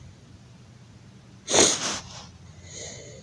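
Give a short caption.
A person's breathing close to the microphone.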